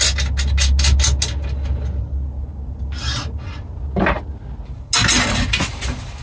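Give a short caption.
Steel parts handled on a wooden workbench as a steel bar is bolted onto an old table saw blade.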